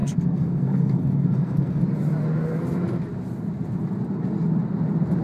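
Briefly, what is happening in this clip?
Porsche 911 Turbo S (997) twin-turbo flat-six heard from inside the cabin while being driven hard on a winding road.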